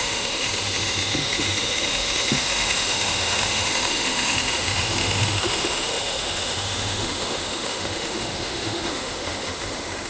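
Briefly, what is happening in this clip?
HO-scale Fleischmann class 78 model steam tank engine running along the track with its coaches, a steady mechanical whirr and rail hiss that slowly fades as the train moves away.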